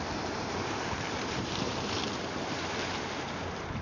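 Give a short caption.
Choppy Lake Michigan waves washing and splashing against the concrete shore edge in a steady rush, with wind noise on the microphone.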